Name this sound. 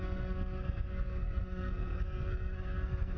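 scooter engine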